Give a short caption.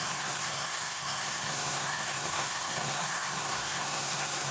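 Craftsman electric chainsaw running at full speed as its chain cuts into a tree stump and its roots, a loud steady motor whine.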